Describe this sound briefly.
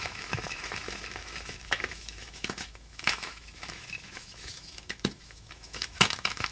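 Blocks of gym chalk crushed and crumbled by hand into chalk powder: soft, irregular crunching and crackling, broken by scattered sharp snaps as pieces break apart.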